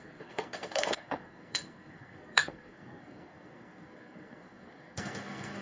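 A few faint, scattered clicks and taps, then a low steady hum from about four and a half seconds in.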